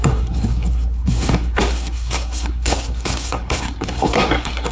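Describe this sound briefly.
A deck of tarot cards being shuffled and handled: irregular soft taps, flicks and clicks of the cards.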